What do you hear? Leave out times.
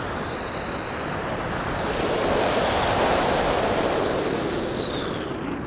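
Electric motor and propeller of an R-Planes Pioneer FPV plane, heard from the onboard camera. A high whine rises and falls with the throttle in three surges.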